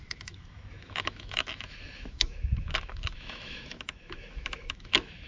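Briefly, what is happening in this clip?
Keys jangling and clicking on a keyring while a barrel key is worked back and forth in a Harley-Davidson ignition switch, with scattered light metallic clicks and scrapes.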